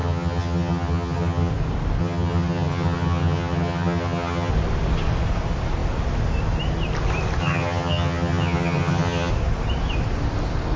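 Steady low outdoor rumble, with a few short high chirps between about six and a half and nine and a half seconds in.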